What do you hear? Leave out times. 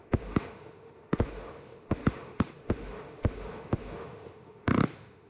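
A 36-shot consumer firework cake with salutes mixed in, firing shot after shot.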